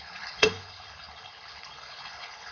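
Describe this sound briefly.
Chicken and vegetables simmering and sizzling in their own juices in an uncovered pan, with a spatula knocking and scraping against the pan a few times.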